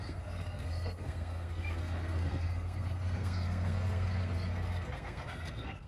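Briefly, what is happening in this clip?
Heavy diesel machinery running with a steady low engine drone and a few sharp clanks.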